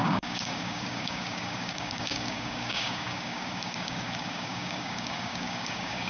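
Wood campfire crackling: scattered small snaps and two louder pops a little past two seconds in, over a soft steady hiss.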